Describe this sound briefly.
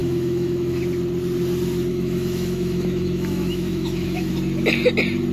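A steady engine hum.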